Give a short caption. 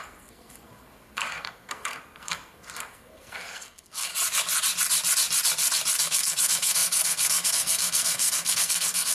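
A hacksaw cutting through a brass tube held in a vise, in quick, even back-and-forth strokes.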